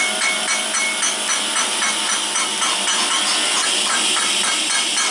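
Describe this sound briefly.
Pulsed TIG welding arc on a titanium exhaust silencer.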